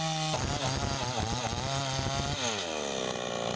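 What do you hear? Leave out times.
New West 628 two-stroke chainsaw running at high revs as it cuts into a sengon tree trunk.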